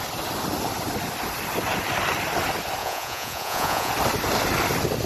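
Skis hissing and scraping over packed snow while skiing downhill, with wind rumbling on the microphone. The scraping grows louder in the second half.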